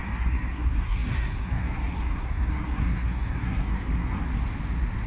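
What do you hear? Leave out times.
Steady outdoor background noise: a low, fluctuating rumble under an even hiss, of the kind made by wind on the microphone and road traffic.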